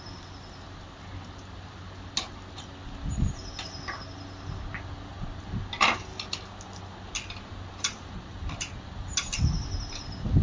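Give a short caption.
Scattered clicks and knocks from the Magix New Live electric wheelchair being handled as its backrest is folded down, over faint outdoor background with short bird trills.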